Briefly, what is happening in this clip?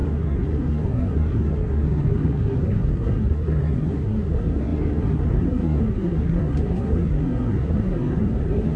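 Airbus A319 cabin noise: the steady, unchanging drone of the jet engines and rushing air, with a low hum holding level underneath.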